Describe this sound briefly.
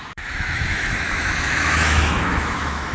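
Outdoor ambient noise with wind rumbling on the phone microphone.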